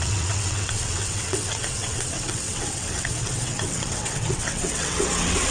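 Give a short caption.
Cloth rubbing and wiping over an embossed brass plate, a soft hiss with a few faint ticks, over a steady low hum.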